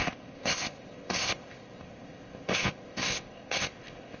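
Stick-welding arc struck in six short bursts, each about a quarter second, in two groups of three. These are tack welds building up new metal on the magnet end of a motorcycle crankshaft held in a lathe chuck.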